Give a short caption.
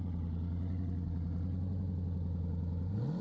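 6.4-litre 392 HEMI V8 crate engine on a run stand, idling steadily.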